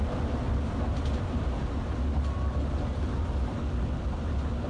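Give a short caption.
Cabin noise inside a Scania K360 IB coach at highway speed: a steady, loud low rumble of tyres and engine.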